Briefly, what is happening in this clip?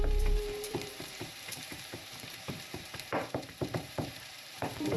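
Chef's knife mincing on a plastic cutting board.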